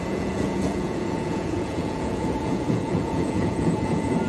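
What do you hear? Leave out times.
Indian Railways passenger trains running through a station, with a steady rumble and wheel clatter from passing coaches.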